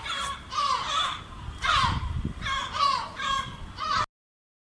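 Repeated harsh animal calls, roughly one a second, several falling in pitch, which stop abruptly about four seconds in.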